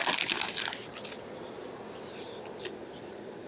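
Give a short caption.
Foil trading-card pack being torn open.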